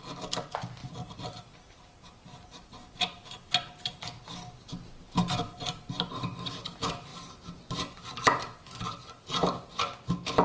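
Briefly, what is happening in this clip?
A thin steel pick scraping and prying crusty rust out of the socket of a rusted WW1 Mosin–Nagant bayonet, in irregular scrapes and clicks.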